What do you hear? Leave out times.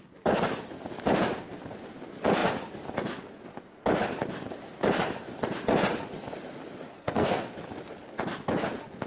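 Bright Star Goliath 84-shot barrage firework cake firing.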